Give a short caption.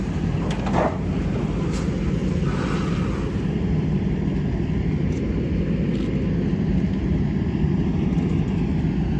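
Steady low drone of a fire engine's engine and pump running, with intermittent hiss and spatter of a hose stream hitting the burning car.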